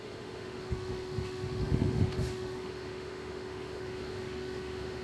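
A steady low hum, with a brief spell of rustling and handling noise and a small click about two seconds in.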